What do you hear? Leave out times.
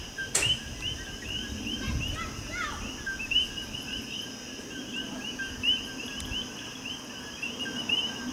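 Night insect chorus of crickets and other insects, trilling and pulsing steadily at several pitches over a faint low rumble.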